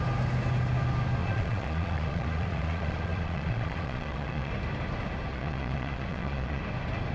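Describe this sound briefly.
A CSX coal train: hopper cars rolling along the rails with wheel clatter.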